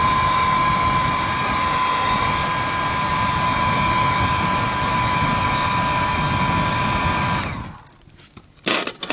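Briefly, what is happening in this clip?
Small handheld battery blower running steadily with a high motor whine, blowing air onto burning charcoal.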